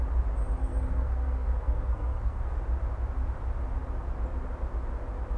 small tunnel under railroad with strange resonance, 35 meters long, 1,5 meter wide, at one end 3 meters high, other end 1.6 meters high. Recorded using 2 shotgun microphones: right channel at one end pointing to the forest, left channel at the other end pointing inside the tunnel.
Hann. Münden, Germany, 6 August 2014